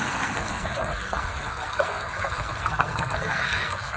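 Shallow creek water trickling steadily over rocks and gravel, faint.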